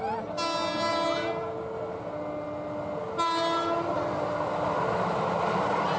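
KRL electric commuter train sounding its horn in two blasts, one about half a second in and a shorter one about halfway, while its wheel rumble on the rails grows louder as it nears. A two-tone warning signal alternates about once a second underneath.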